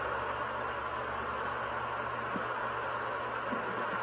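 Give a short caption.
Crickets chirping steadily: a constant high trill with a pulsing, repeated chirp above it.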